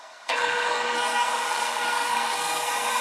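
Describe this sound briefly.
Wood lathe running with a steady motor whine while a gouge cuts a spinning cherry plate blank, the cutting adding a hissing, scraping noise.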